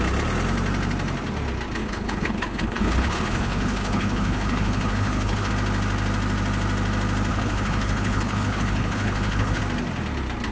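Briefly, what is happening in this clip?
John Deere 450's engine running while its oil pressure is checked, showing good oil pressure.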